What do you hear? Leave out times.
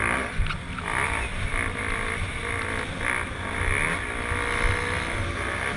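Dirt bike engine revving up and down as the rider accelerates and eases off over the track.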